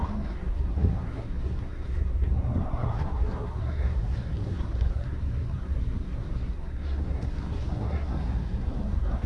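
Steady wind rumbling on the microphone over water washing against a small boat's hull at sea.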